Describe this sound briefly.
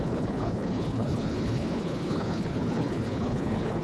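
Mil Mi-24/Mi-35 "Hind" attack helicopter running on the ground with its rotors turning: a loud, steady turbine and rotor noise with a constant low hum.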